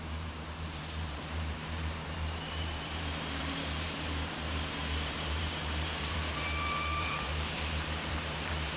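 SNCF X 72500 diesel multiple unit moving slowly past, its diesel engines running with a strong, pulsing low hum. A few brief high squeals come in between about two and a half and seven and a half seconds in.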